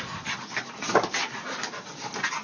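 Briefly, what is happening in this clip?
Two dogs, a Staffordshire bull terrier-type and a husky-type, play-fighting: heavy panting mixed with irregular scuffling and short sharp sounds.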